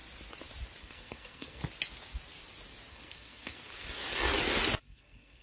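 Outdoor rustling with scattered sharp clicks and crackles, swelling about four seconds in to a loud rushing noise that cuts off suddenly a second later. Faint quiet ambience follows.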